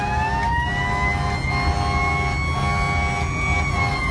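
Fire engine siren wailing, its pitch sinking early on, climbing slowly, then sinking again near the end, over the steady rumble of the truck's engine and road noise inside the cab.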